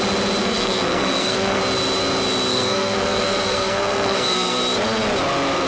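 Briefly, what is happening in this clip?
Quadcopter drone's motors and propellers humming steadily.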